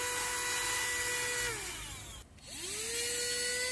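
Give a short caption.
Handheld 12-volt car vacuum cleaner running, its motor making a steady high whine. There is some low rumble while the nozzle works the rubber floor mat.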